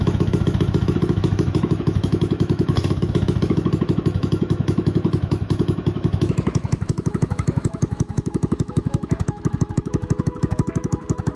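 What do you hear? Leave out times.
Predator 212cc single-cylinder four-stroke go-kart engine running steadily at a fast, even beat through a short open exhaust pipe. It is loud throughout.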